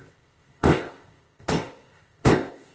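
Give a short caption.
Five sharp thumps in a quiet room.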